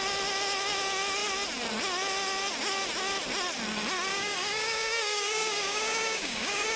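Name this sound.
engine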